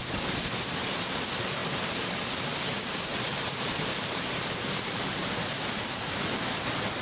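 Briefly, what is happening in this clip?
Loud, steady rush of a tall waterfall crashing into its plunge pool, heard from right beside the falling water.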